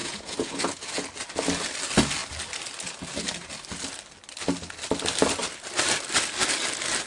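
Clear plastic zip bags crinkling and rustling as they are handled, with scattered sharp clicks.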